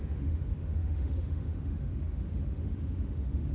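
Steady low rumble of a car on the move, heard from inside the cabin: engine and road noise with no changes.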